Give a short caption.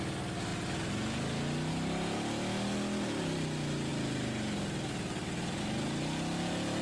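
Mud-bogging pickup truck's engine revving hard and dropping back, over and over, as the truck churns through deep mud.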